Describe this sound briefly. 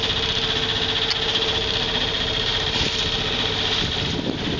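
A yacht's inboard engine running steadily, heard from inside the cabin, with a steady high whine over a low hum.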